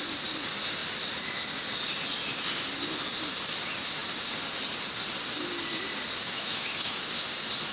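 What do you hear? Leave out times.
Steady, high-pitched insect chorus of a tropical rainforest.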